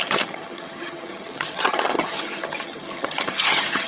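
Pages of a picture book being turned and handled: paper rustling and crinkling in three short bursts, one at the start, one about halfway through and one near the end.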